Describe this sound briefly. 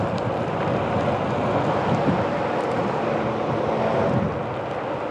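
Onewheel Pint electric board rolling over pavement, its tyre noise mixed with wind buffeting the microphone and a steady hum throughout.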